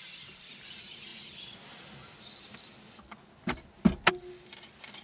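Car glove box being opened: a few sharp clicks and knocks of the latch and plastic lid, about three and a half to four and a half seconds in, the last with a short ringing rattle. Faint high chirping sounds in the first second or so.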